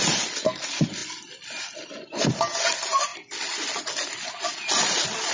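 Plastic bait containers and utensils being handled: scattered knocks and clicks over rustling, the loudest knock about two and a half seconds in.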